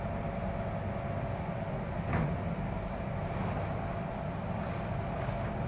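Steady machine drone with a low rumble and a faint steady hum, with a single knock about two and a half seconds in.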